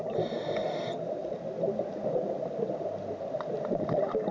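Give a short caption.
Scuba regulator breathing underwater.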